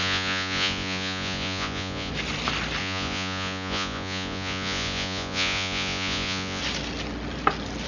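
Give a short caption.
Plastic-gloved hands mixing and squeezing rice with seaweed flakes and mayonnaise in a plastic bowl: a scratchy rustle of glove plastic rubbing on rice and bowl.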